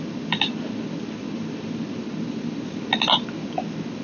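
Computer mouse button clicks over faint room hiss: a quick double click about half a second in, then a cluster of two or three clicks about three seconds in and a lighter single click just before the end.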